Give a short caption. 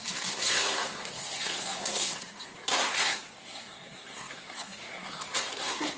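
Water splashing and trickling as stainless steel plates are dipped and rinsed in shallow floodwater.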